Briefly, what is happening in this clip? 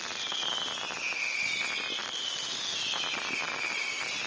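Whistling fireworks: many overlapping shrill whistles, each sliding down in pitch, over steady crackling. Two copies of the recording are layered, one slowed down, so the whistles come at two pitches, spread wide across the stereo field.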